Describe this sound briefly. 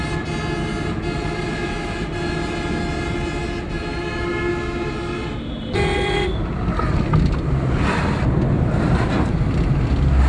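Highway traffic heard from inside a moving car: steady engine and road rumble with vehicles passing close by, and repeated vehicle horns.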